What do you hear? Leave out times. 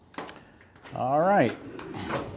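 A 1964 Chevrolet Chevelle's trunk being opened.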